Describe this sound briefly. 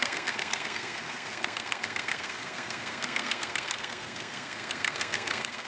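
HO scale model tank cars rolling past on the track, their wheels clicking rapidly and steadily over the rails.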